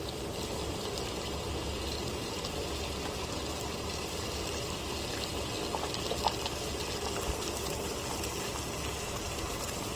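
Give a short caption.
Water at a rolling boil in a stainless steel saucepan, bubbling steadily.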